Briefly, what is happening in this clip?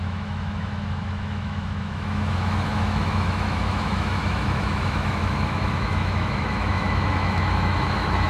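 Claas Lexion 8900 combine harvester running while harvesting rapeseed: a steady low engine-and-machinery hum.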